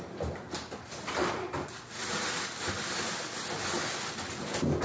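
Kitchen freezer being opened and searched for a bag of frozen blueberries: a couple of knocks about half a second in, steady rustling and sliding through the middle, and louder knocks near the end.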